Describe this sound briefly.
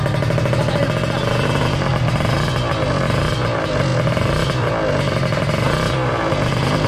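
Kawasaki Ninja R's 150 cc single-cylinder two-stroke engine running on a test run after a major service.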